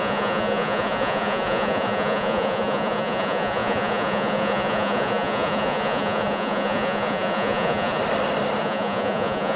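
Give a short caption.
Hair dryer running steadily: an even rushing blow of air with a steady low hum under it.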